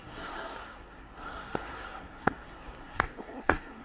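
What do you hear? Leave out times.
A wooden baton knocking on the spine of a folding knife as it is batoned down through a piece of wood.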